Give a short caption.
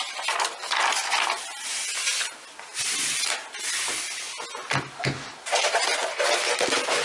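A diamond-painting canvas and its plastic protective film rustling and crinkling as they are handled, folded back and rolled up by hand, with irregular sharp crackles.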